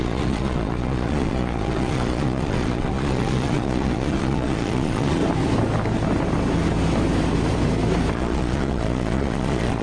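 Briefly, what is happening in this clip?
Wind buffeting the microphone at a steady riding speed, over the running of a Bajaj Pulsar 220's single-cylinder engine.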